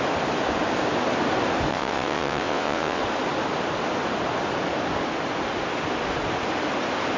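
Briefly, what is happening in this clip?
River rushing steadily.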